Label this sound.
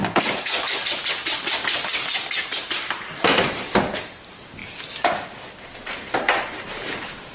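scrub brush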